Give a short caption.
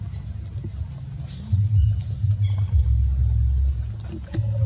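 Outdoor ambience: a low rumble of wind on the microphone, the loudest sound, rising and falling.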